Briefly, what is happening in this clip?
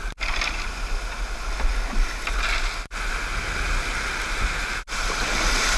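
Whitewater rapid rushing and splashing around a kayak as it runs down the river, with a low rumble of wind on the microphone.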